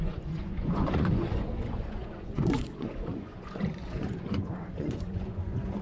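Wind on the microphone and water against the hull of an offshore fishing boat, over a steady low hum. There is a sharp knock about two seconds in.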